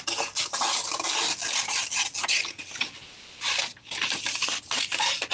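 Rapid scratchy rubbing on paper, stroke after stroke, with a short pause about three seconds in.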